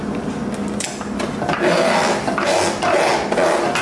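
Small plastic toy pieces being handled, rattling and rubbing against each other in several short bursts.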